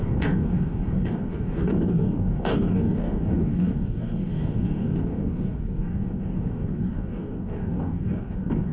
Antakalnis, Lithuania, the hangar
windy day, little aeroport: contact microphones and geophone placed on metallic hangar